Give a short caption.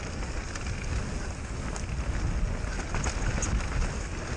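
Mountain bike descending a dirt forest trail at speed: tyres crackling over dirt and leaf litter, the bike clattering and rattling over bumps, with wind buffeting the microphone.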